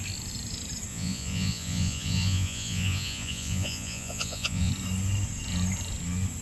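A chorus of frogs calling from a flooded field, a low croak repeated over and over, with insects chirping faintly and steadily above it. Two sharp clicks come about four seconds in.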